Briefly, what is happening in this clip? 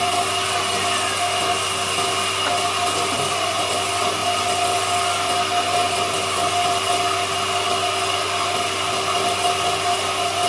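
Wood lathe motor running steadily with a whine and hum.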